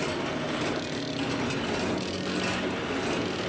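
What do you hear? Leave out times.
Barbed wire making machine running.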